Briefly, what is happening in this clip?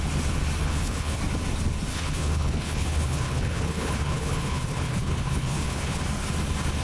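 Steady running noise of an LHB passenger coach at speed: a constant low rumble from the wheels and track under a loud, even rushing hiss, with a few faint ticks.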